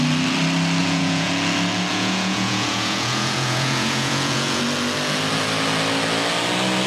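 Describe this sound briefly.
Supercharged engine of a super modified four-wheel-drive pulling truck at full throttle under load as it drags the sled, its pitch climbing over the run.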